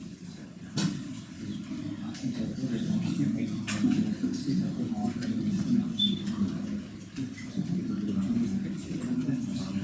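Indistinct low murmur of people talking off-microphone in a room, with two sharp clicks, about half a second in and about three and a half seconds in.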